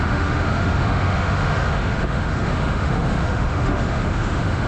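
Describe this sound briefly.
Yamaha R15 motorcycle's single-cylinder engine running as the bike pulls away and shifts up through the gears, its pitch rising and falling with each gear.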